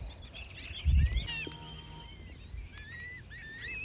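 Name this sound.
coot chick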